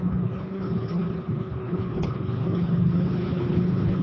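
A steady low mechanical hum, engine-like, with a single sharp click a little over two seconds in.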